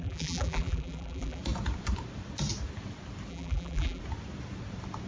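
Typing on a computer keyboard: light, irregular keystrokes in short runs, with pauses between them.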